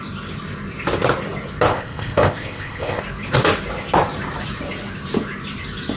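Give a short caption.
Small clear plastic snake boxes being handled at a rack: a scatter of light clicks and knocks as a box is pulled out and its lid worked.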